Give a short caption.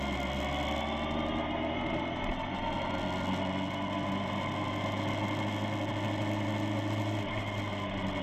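Suzuki GSX-R1000 K7's inline-four engine running at low revs while the bike rolls slowly, steady with a few gentle rises in revs.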